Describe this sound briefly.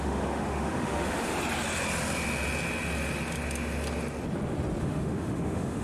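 Heavy diesel trucks passing close by one after another, with a low engine drone and a swell of tyre and wind hiss as each goes past.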